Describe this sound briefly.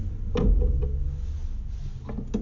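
Irregular clicks and knocks of plastic and metal as a laptop-style blower cooling fan and its heatsink are lifted and handled out of the chassis, with low handling rumble and a faint steady hum underneath.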